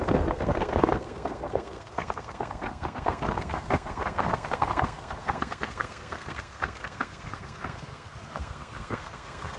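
Wind buffeting the microphone and water rushing along the hull of a boat under way at speed, with a dense crackle of spray and quick slaps of chop against the hull.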